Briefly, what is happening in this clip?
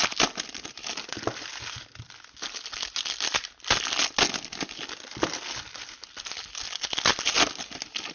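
Foil-wrapped Topps Premier Gold card packs crinkling as they are handled and torn open, with knocks and taps as the box is opened and packs are set down on the table.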